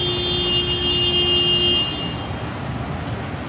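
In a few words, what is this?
car horn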